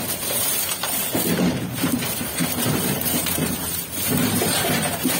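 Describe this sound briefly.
Pregnant rabbit doe moving about in her straw nest box.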